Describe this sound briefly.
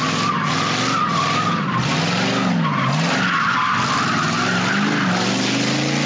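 Fox-body Ford Mustang convertible doing donuts: the engine revs up and down again and again as the rear tyres spin and squeal on the asphalt.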